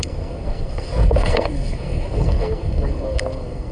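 Wind rumbling on the camera microphone, with short indistinct bits of voice and two sharp clicks, one just after the start and one near the end.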